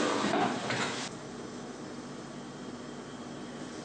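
Metal clatter of a baking tray going into an oven and the oven door being shut, with the loudest knock about half a second in. After about a second and a half only faint room tone remains.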